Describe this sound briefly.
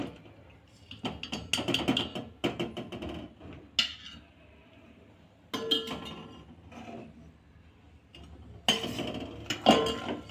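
A metal slotted spoon clinks and scrapes against a steel pot and frying pan in several bursts of clatter as fried chonge pastries are moved from hot oil into sugar syrup.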